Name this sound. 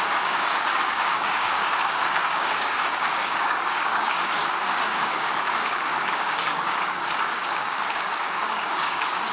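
applause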